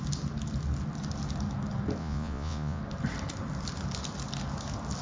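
Clear plastic wrap crinkling and rustling in the hands as a wrapped headlight lens is handled, with many small irregular crackles over a faint low hum.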